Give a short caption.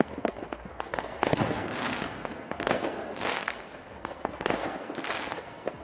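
Many fireworks and firecrackers going off at once: a continuous, irregular barrage of overlapping bangs, pops and crackles.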